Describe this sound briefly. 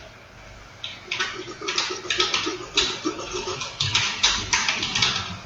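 Typing on a computer keyboard: irregular runs of quick keystroke clicks with short pauses between them.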